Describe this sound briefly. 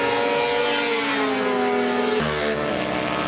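Motorcycle engines running at high revs on a racetrack, more than one at a time, their pitch holding, sliding down and jumping as they pass and shift gears.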